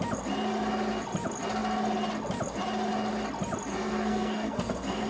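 FastJet II wide-format inkjet plotter printing on a paper roll, fitted with a single HP ink cartridge. It runs in repeated passes about once a second, each a steady motor whine ended by a short click.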